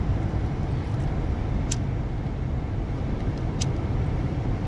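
Steady low rumble of car road and engine noise heard from inside the cabin, with two sharp clicks of a lighter being struck, about two seconds in and again just before four seconds as the flame is put to a cigarillo.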